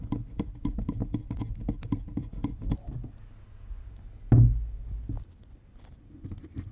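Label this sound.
screwdriver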